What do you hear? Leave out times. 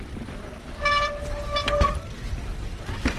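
Mountain bike disc brakes squealing in short steady-pitched bursts.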